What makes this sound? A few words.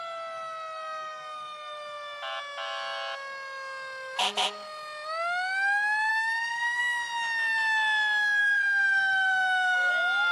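siren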